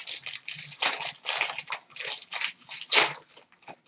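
Foil hockey card pack wrapper being torn open and crinkled by hand, a run of short crackling rips and rustles, the loudest a little after three seconds in.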